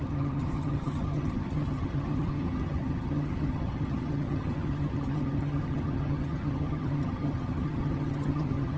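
Steady low mechanical hum and rumble with a few constant tones, unchanging throughout; the burning steel wool makes no clearly distinct sound over it.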